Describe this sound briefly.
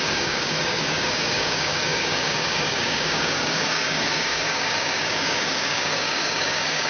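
Steady hiss of a lit glassworking hand torch, its flame held on a glass tube turning in a glass lathe.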